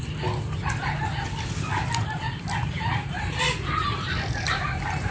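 Chickens clucking in short, broken calls over a steady low rumble, with a few sharp clicks.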